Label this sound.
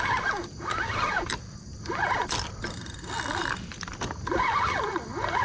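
fishing reel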